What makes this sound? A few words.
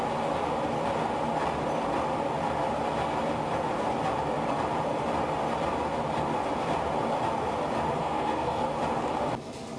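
mill machinery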